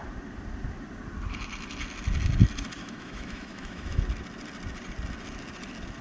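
Quartz clock mechanism's stepping motor, driven by a multivibrator circuit as a brushless motor, spinning its gear train with a fast, high whir that starts about one and a half seconds in. A few low thumps of handling come with it.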